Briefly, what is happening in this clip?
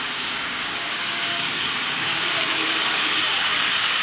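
Model electric train running on layout track.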